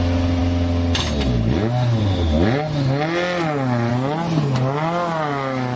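Citroën DS3 WRC rally car's 1.6-litre turbocharged four-cylinder engine idling steadily, then, from about a second in, revved up and down in repeated blips, about four times.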